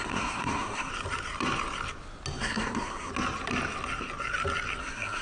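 A metal spoon stirring thick matsoni with grated garlic in a ceramic bowl. It scrapes and clinks against the sides of the bowl at uneven intervals.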